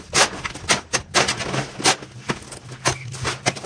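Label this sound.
broom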